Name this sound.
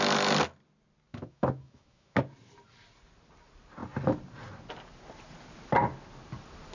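cordless drill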